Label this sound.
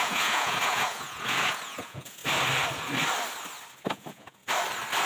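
electric drill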